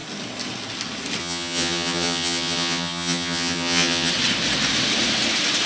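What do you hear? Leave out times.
Electric model train (the Percy tank engine with mail coaches and a brake van) running along the layout's track: a steady whirr of the motor and rolling of wheels on the rails.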